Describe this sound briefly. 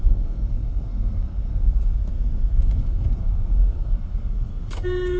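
Car's engine and road rumble heard inside the cabin, steady and low.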